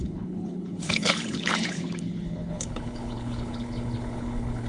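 Water splashing and sloshing about a second in as a crappie is let go into the lake and kicks away, with a low steady hum underneath.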